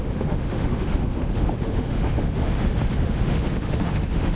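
Loud wind rushing and buffeting the microphone inside a car driving fast with its windshield blown out, over low road and engine noise and many small knocks and rattles.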